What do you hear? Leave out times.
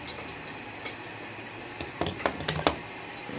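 Clicks and light knocks from a plastic washing-machine water inlet valve being handled, in two short clusters.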